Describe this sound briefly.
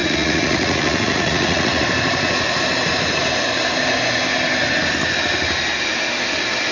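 Electric hand mixer running steadily, its beaters whisking batter in a glass bowl.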